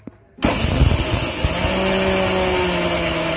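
Electric mixer grinder switched on about half a second in, its motor running loudly and steadily as the small steel jar grinds washed pearl millet grains coarsely.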